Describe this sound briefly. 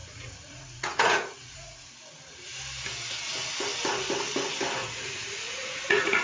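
Chopped green keliyan beans sizzling in hot oil and masala in a kadhai as they are tipped in from a steel plate.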